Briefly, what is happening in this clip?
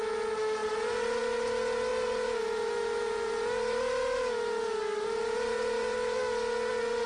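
Brushless motors and propellers of a QAV250 FPV racing quadcopter, heard through its onboard camera.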